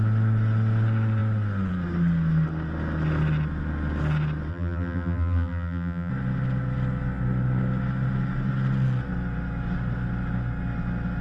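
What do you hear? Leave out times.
An RC plane's motor and propeller running loud and steady from on board, dropping in pitch in steps as the throttle comes back.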